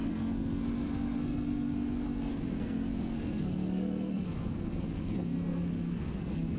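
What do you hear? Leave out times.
KTM 790 Adventure R's parallel-twin engine, fitted with an Arrow slip-on exhaust and racing mid-pipe, pulling and easing off under throttle on a dirt trail. Its pitch climbs and drops in steps with gear changes, over a steady low rumble of wind and road noise.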